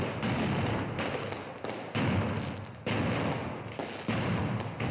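Fireworks going off in a dense run of sharp bangs, several a second, over a continuous crackling rumble, with a louder bang about once a second.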